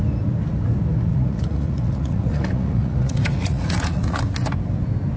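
A car's number plate being handled by hand: a quick run of clicks and rattles from about three to four and a half seconds in, over a steady low rumble.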